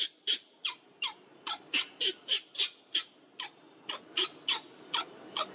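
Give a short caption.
Baby macaque crying in distress.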